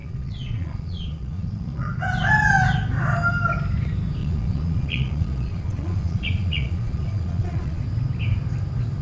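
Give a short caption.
Birds calling.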